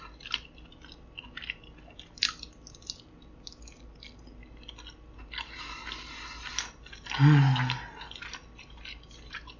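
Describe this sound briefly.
Close-miked chewing of Hot Cheeto-crusted king crab in sauce: wet mouth sounds with many small sharp clicks and smacks, in irregular bursts.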